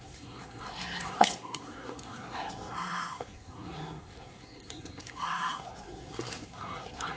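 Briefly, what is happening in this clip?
Domestic fowl calling: a long run of short repeated calls, several overlapping.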